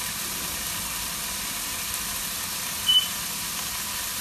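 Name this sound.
frying pan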